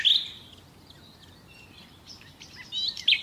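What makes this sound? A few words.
nightingale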